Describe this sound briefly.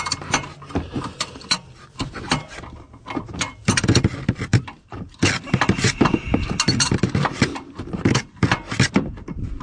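Fan clutch being turned by hand and unthreaded off the water pump shaft: an irregular run of clicks, knocks and scrapes of metal and plastic.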